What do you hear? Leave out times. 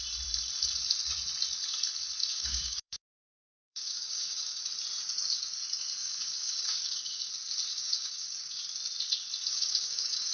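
Steady high hiss.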